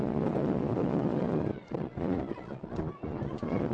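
Steady wind on an outdoor microphone with distant voices calling out across the field. The wind eases for a moment about halfway through, and the faint calls come through more clearly.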